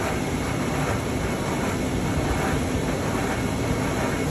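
Snack-factory machinery running with a steady rumble and hiss, as a rotating seasoning drum tumbles puffed corn rings. A thin, steady whine sits over the noise.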